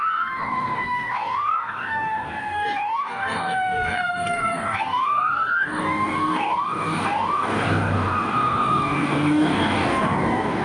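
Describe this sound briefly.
Several emergency vehicle sirens from police cars and fire apparatus responding code 3: repeated quick rising yelp sweeps layered over long, slowly falling wail tones.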